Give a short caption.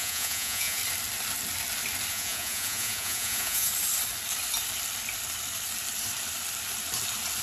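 Pork rib and belly chunks sizzling as they sear in hot oil in a stainless steel pot: a steady frying hiss with a few sharp clicks scattered through it.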